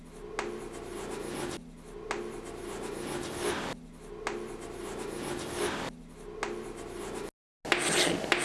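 Chalk scratching and tapping on a blackboard as numbers are written, in several stretches of writing a second and a half to two seconds long with short pauses between. The sound cuts out for a moment near the end.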